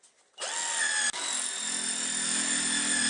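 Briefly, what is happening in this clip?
A cloth rubs cutting compound onto a painted wheel rim in faint, rhythmic strokes.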